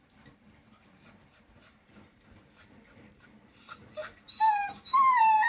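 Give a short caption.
Cocker spaniel vocalizing.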